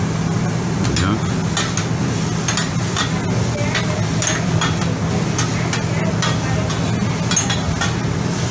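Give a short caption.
Metal spatulas clacking and scraping on a flat-top hibachi griddle as food is stir-fried.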